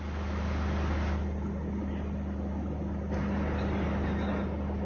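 Diesel locomotive engine running steadily: a loud, constant deep hum over dense mechanical noise, with no change in pitch.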